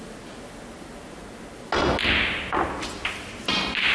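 Snooker balls knocking as a shot is played: a sharp knock about halfway through, then a quick run of four or five more clicks and knocks as the cue ball comes off the cushions.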